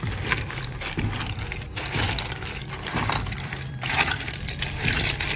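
Ice cubes clinking and crunching in a stainless steel bowl as a hand pushes them down over raw meat: irregular cracks and clicks over a low steady hum.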